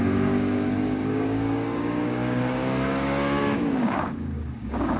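Racing fire truck's engine running hard as it accelerates down the course, its pitch climbing steadily for about four seconds before dropping off. A loud burst of noise follows near the end.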